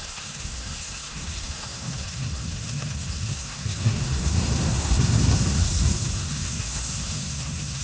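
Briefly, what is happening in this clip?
Grouper fillets frying in palm oil in a cast-iron skillet, a steady sizzle, while hot oil is ladled over them.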